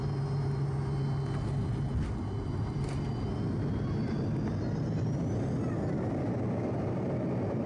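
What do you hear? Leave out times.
Fokker 100's rear-mounted Rolls-Royce Tay turbofan engines heard from inside the cabin on landing.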